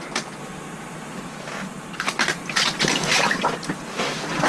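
A fish being let go into a slushy ice-fishing hole: a single sharp click, then a quick run of clicks and taps with wet splashing in the slush and water.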